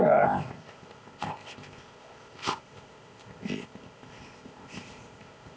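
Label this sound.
dog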